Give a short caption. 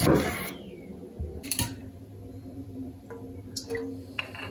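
Kitchen food-preparation sounds: several sharp knocks of utensils against dishes, with stretches of rubbing and scraping and some liquid sounds.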